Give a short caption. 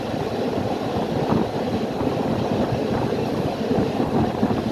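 Steady rumble of an intercity passenger train rolling on the rails, heard from inside the carriage.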